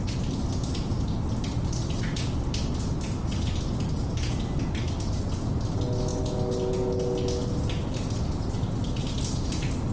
Suffex Green Ln NW, Atlanta, GA, USA - Storm Drain
A storm drain in the neighborhood dripping after a rainstorm. A train comes by, cars pass the bend in the road where the drain is located, and a repair person for the apartment complex passes the recorder multiple times. Other people in the neighborhood also passed behind the recorder, which resulted in footsteps on the recording. Recorded with a Tascam Dr-100mkiii and a wind muff.
Georgia, United States of America